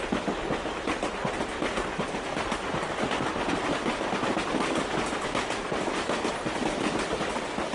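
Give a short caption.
Train running along the track, steady rumble with irregular clicks and knocks from the wheels on the rails.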